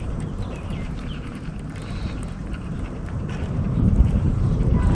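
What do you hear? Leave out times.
Irregular knocks and clatter of gear handled on a plastic fishing kayak, over a steady low rumble.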